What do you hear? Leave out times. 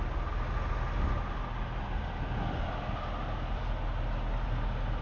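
Motor vehicle noise.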